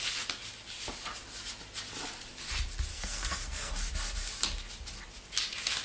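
Sheets of thin card rustling and rubbing as they are folded shut and pressed down by hand, with scattered faint clicks and some soft low thuds in the middle.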